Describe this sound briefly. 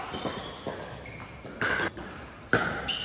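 Pickleball rally: paddles striking the hard plastic ball in a run of sharp pops, each with a short ring, at an uneven pace. Short high shoe squeaks on the court surface come in between.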